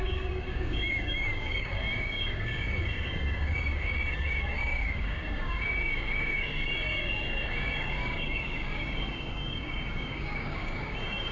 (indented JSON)
{
  "title": "cologne, tunnel, trankgasse - cologne, tunnel, trankgasse, demonstration parade of kindergarden caretaker",
  "date": "2009-06-19 12:15:00",
  "description": "in the tunnel - demonstration parade of kindergarden care taker\nsoundmap d: social ambiences/ listen to the people in & outdoor topographic field recordings",
  "latitude": "50.94",
  "longitude": "6.96",
  "altitude": "55",
  "timezone": "Europe/Berlin"
}